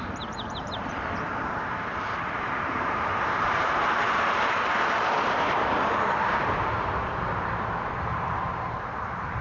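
A car passing on the road, its tyre and engine noise swelling as it approaches, loudest about halfway through, then fading away.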